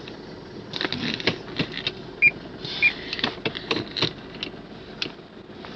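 Clicks and clunks of a Mitsubishi Pajero Sport's automatic gear lever being moved back and forth through its positions, with two short high beeps about halfway through.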